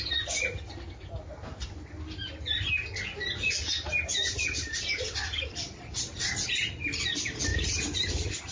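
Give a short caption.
Caged budgerigars chattering in quick runs of short chirps that come and go, mixed with wing flapping and sharp scratchy clicks.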